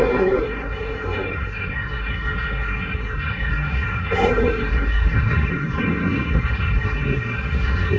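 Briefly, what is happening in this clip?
Railroad crossing bell ringing steadily while an approaching Amtrak EMD F59PHI locomotive sounds its horn for the crossing.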